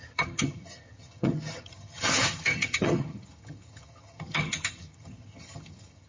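Metal hand tools clinking and clicking in irregular knocks, with a short rasp about two seconds in: a 22 mm socket and torque wrench being handled on a ball joint nut.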